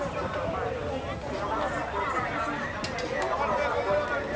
Soundscapes > Urban
Several vendors' voices amplified by megaphones and car horns.